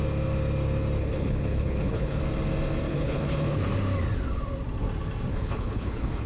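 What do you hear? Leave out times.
Suzuki V-Strom 650 XT's V-twin engine running steadily as the motorcycle rides along a sand trail.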